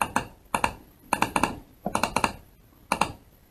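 Sharp clicks of a computer mouse in about six short clusters, mostly quick doubles and short runs, as folders and a file are clicked open and selected.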